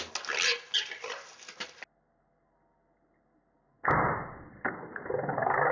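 A burst of noise with sharp clicks, then a sudden loud onset about four seconds in as a warthog is shot with a bow and leaps, splashing and scrambling through shallow water and mud.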